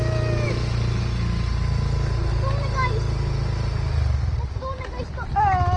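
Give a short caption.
Motor scooter riding along, its engine and wind on the microphone making a steady low rumble.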